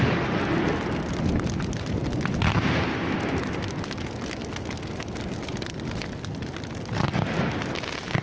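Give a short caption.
Professional firework display.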